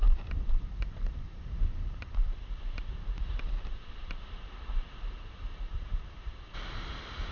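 Wind buffeting the microphone in uneven gusts, with a few faint sharp clicks. About six and a half seconds in, a steady hiss comes in on top.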